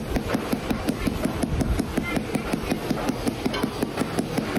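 Rubber mallet tapping a ceramic floor tile in rapid, even strokes, about five a second, bedding it down level into the mortar.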